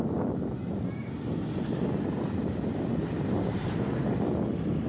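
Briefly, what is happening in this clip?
Steady wind rumble on the microphone of a phone carried along a street on the move, with the murmur of moving traffic underneath.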